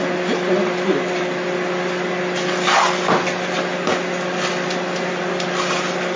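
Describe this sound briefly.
Gloved hands handling and rolling a warm slab of candy on a work table.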